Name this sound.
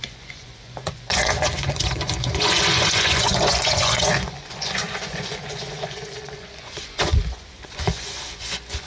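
pouring water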